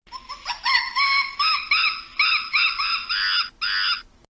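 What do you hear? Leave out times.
A primate calling.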